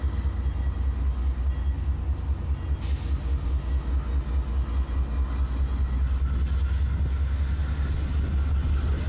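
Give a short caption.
CSX freight train's diesel-electric locomotives approaching slowly, a steady deep engine rumble with a rapid throbbing pulse.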